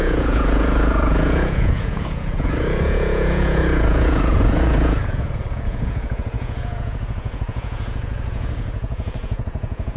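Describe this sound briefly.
Honda CRF250L dual-sport motorcycle's single-cylinder engine under way, the revs rising and falling repeatedly as the throttle is worked.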